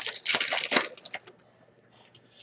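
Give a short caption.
A foil trading-card pack is torn open by hand.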